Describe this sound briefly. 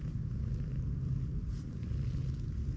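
A cat purring steadily and close up while being stroked, a low even rumble that runs on without a break.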